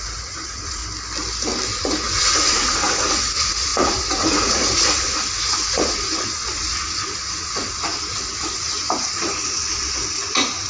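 Masala sizzling in hot oil in an aluminium pressure cooker while a spatula stirs it, scraping through the mix. Several short knocks of the spatula against the pot, the sharpest near the end.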